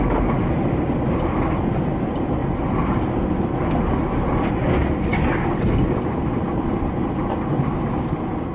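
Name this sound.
car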